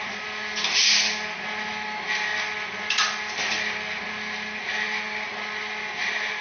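A tape measure being pulled out and handled on a plywood board: a brief swish about half a second in, then a few sharp clicks around two and a half seconds in, over a steady low hum.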